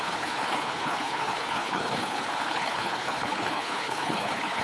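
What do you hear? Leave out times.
Heavy truck's diesel engine running steadily at idle, with a few faint clicks.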